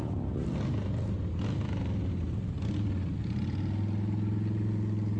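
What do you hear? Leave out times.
A parade of large cruiser and touring motorcycles, trikes among them, riding past one after another, their engines running on without a break.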